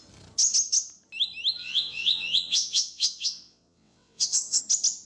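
Kolibri ninja, a small sunbird, singing loud, high-pitched bursts. A few sharp notes are followed by a run of quick rising notes, about four a second. After a short pause, another burst of sharp notes comes near the end.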